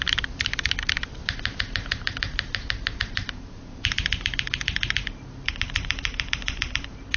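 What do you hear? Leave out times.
Mechanical keyboard sound test on a Wind Studios Wind X 65 with a POM plate, lubed 63.5g Durock POM linear switches and GMK Kaiju keycaps, with a clacky, poppy sound.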